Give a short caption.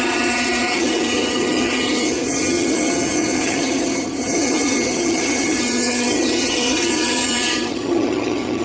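Amplified buzzing from a small handheld electric device used as an experimental sound source.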